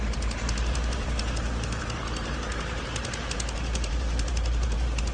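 A small engine running steadily: a strong low hum under a fast, uneven clatter of ticks.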